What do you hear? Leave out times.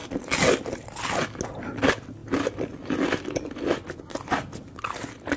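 Close-miked chewing of sticky, sauce-coated Korean rice cakes (tteok), a steady run of soft wet mouth clicks.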